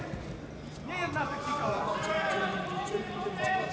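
Voices calling out in the arena, quiet for the first second and then sustained, with a few short thuds of kicks landing and feet striking the mat.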